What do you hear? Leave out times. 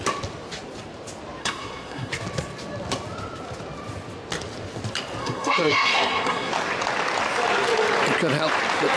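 Badminton rally.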